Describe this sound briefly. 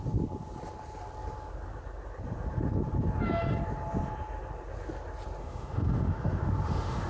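Distant ST44 diesel locomotive (Soviet-built M62, two-stroke V12) running, heard as a low rumble that surges irregularly, with a steady high whine throughout.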